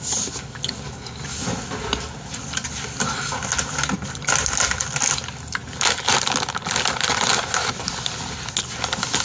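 Thin plastic bag rustling and crinkling in irregular crackles as it is handled and crumpled in the hands. The loudest crackle comes about five and a half seconds in.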